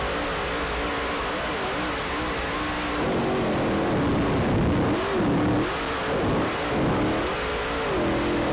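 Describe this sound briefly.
Dirt late model race car's V8 engine at racing speed, heard from inside the cockpit: loud and continuous.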